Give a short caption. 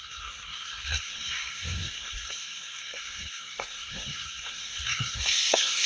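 Diced vegetables frying in a steel pan over a wood campfire, sizzling steadily with scattered pops and crackles.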